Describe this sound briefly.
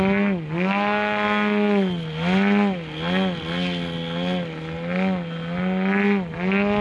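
ZDZ 180 two-stroke gasoline engine with Hype can mufflers on a large RC aerobatic airplane, running hard in flight, its pitch rising and dipping again and again as the throttle is worked through the manoeuvres.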